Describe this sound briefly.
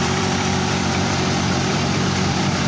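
Four-fan multi-crop cutter thresher running steadily while threshing, with grain coming out of its spout: a constant mechanical hum with a steady low drone.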